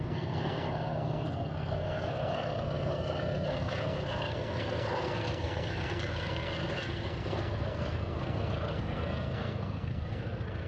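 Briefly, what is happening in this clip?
Antonov An-2 biplane flying past low, its nine-cylinder radial engine and propeller running steadily.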